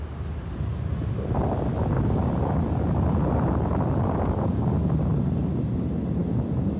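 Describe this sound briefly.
Passenger coaches of a diesel-hauled express train rolling along the track, a steady low rumble mixed with road traffic.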